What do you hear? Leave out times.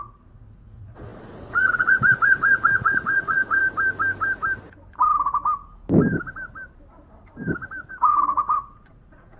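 Caged zebra dove (perkutut) cooing.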